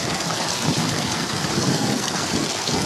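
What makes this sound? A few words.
stream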